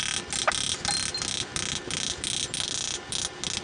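Wooden spoon beating the back of a halved pomegranate held over a glass bowl, a quick steady run of knocks about three to four a second, fairly hard. The blows knock the seeds loose from the skin into the bowl.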